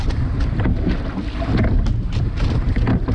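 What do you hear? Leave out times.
Rowing shell under way.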